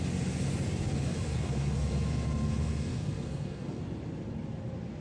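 Caterpillar C13 diesel engine of a NABI 40-SFW transit bus, heard from the rear seats over the engine bay, pulling under power, then easing off and getting quieter from about three seconds in.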